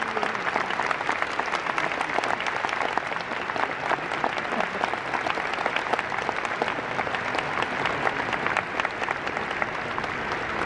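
Large stadium crowd applauding steadily, thousands of hands clapping.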